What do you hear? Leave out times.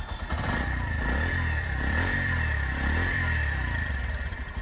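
Bajaj Platina 110 motorcycle's 115cc single-cylinder air-cooled engine, heard close at the exhaust muffler.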